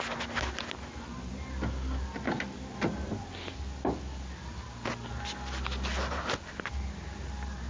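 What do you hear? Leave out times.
Irregular sharp clicks and knocks, about a dozen of them.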